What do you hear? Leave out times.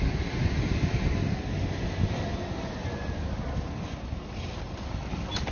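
Urban road traffic heard from a moving bicycle.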